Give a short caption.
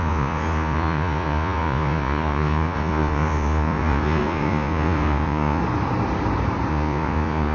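Steady running noise heard inside a moving MTR M-Train (Metro-Cammell electric multiple unit): a continuous rumble of wheels on rail and traction noise.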